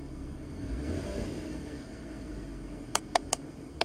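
Car engine idling, heard from inside the cabin, is revved once about a second in, rising in pitch and then falling back to idle. Near the end come about five sharp clicks in quick succession, buttons pressed on the handheld scan tool to scroll down its live-data list.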